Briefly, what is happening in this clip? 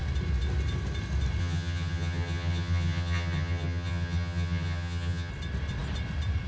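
Freight cars of a passing train rolling over the crossing with a steady, continuous rumble, the loudest sound. Above it a Federal Signal mechanical crossing bell rings steadily without a break, the sign that the crossing warning is active.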